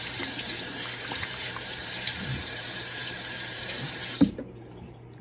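Water running steadily from a sink tap with small splashes as face wash is rinsed off the face. About four and a half seconds in it stops suddenly with a knock as the tap is shut off.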